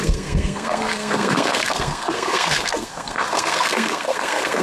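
River water splashing and flowing, with many small sharp splashes.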